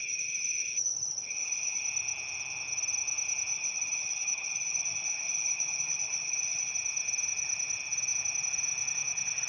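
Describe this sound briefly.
Night chorus of crickets and other insects.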